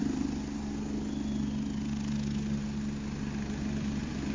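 Light helicopter on the ground with its turbine engine and rotor running: a loud, steady drone with a rapid low rotor beat.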